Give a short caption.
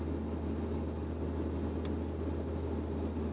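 Straight-piped exhaust of a 1998 Dodge Dakota heard from inside the cab while driving, a steady low drone.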